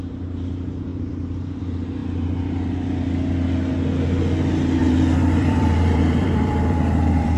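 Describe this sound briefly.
Diesel semi-trucks driving past on a highway: a tractor pulling a dump trailer goes by.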